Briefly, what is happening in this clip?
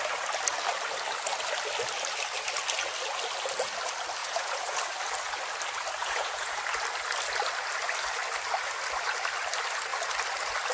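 Shallow, muddy stream rushing over stones and gravel in a steady babble.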